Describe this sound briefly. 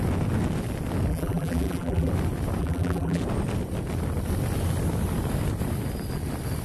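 Honda TMX 125's single-cylinder four-stroke engine running hard at about 120 km/h, mixed with heavy wind rush on the microphone.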